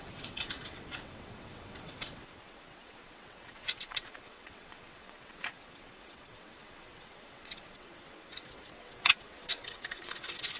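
Scattered small metal clicks and rattles as a graphics card's low-profile metal bracket is handled and fitted into a desktop case, with a denser run of clicks about nine and a half seconds in.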